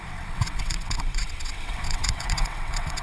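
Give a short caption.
Wind rushing over the GoPro's microphone and tyres rumbling on a dirt trail as a Niner One9 singlespeed mountain bike rides fast downhill, the rush rising and falling, with occasional sharp knocks and rattles from the bike over bumps.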